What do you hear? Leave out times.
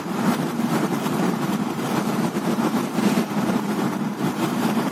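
Steady engine and tyre noise from inside the cabin of a moving car, a constant low drone without change.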